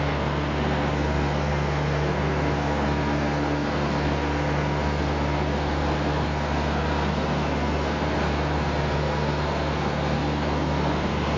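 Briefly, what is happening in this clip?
Cessna light aircraft's engine and propeller droning steadily in cruise flight, heard inside the cabin: a constant low hum under an even rush of noise.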